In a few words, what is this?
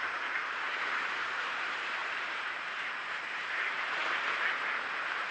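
ducks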